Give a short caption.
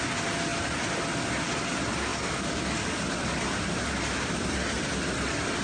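Fully automatic creasing and die-cutting machine running steadily: a dense, continuous mechanical noise.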